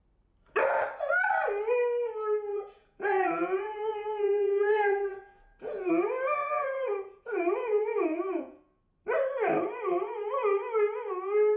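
Golden retriever puppy howling while left home alone: five long, wavering howls in a row with short breaks between them, starting about half a second in.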